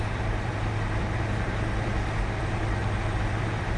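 A semi-truck's diesel engine and tyre noise heard from inside the cab while it cruises through a highway tunnel: a steady drone with a strong low hum.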